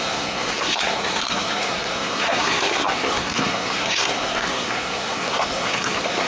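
Kayak paddle blades dipping into flat, calm water: soft, irregularly spaced splashes and drips over a faint steady hiss.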